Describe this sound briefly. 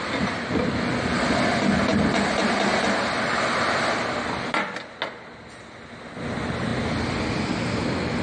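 Stainless-steel inner measuring cups of a volumetric cup filler being taken out and fitted back into the cup disc: scattered sharp metal clinks and knocks over a steady background noise.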